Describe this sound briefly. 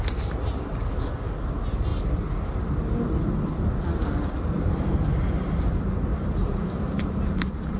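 A mass of honey bees buzzing close up in a steady hum from a brood frame and open hive box; the hum swells and fades a little.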